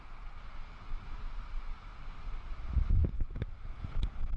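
Water rushing and a rider sliding fast down an enclosed tube water slide, a steady loud hiss. There is a cluster of heavy thumps and knocks about two and a half seconds in and another near the end.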